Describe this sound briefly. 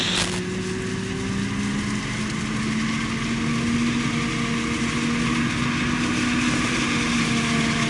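Claas Jaguar 960 forage harvester running under load as it chops sorghum, a steady engine drone with slowly wavering pitch that grows louder as the machine and the truck alongside it come closer.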